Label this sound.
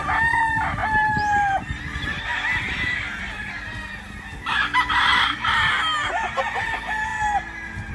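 rooster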